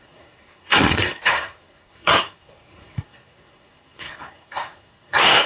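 About six short knocks and rustles spread over a few seconds: hands handling plastic and metal parts inside a desktop PC case. The loudest come about half a second in and near the end.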